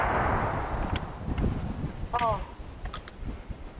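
The rolling echo of a gunshot from a long gun fades away over the first second or so, followed by a few faint clicks.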